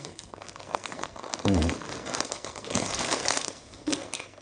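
Crinkling of a plastic snack bag as crispy fried onions are shaken out of it onto a bowl of curry, the rustle densest about three seconds in. A short hummed "mmm" comes about one and a half seconds in.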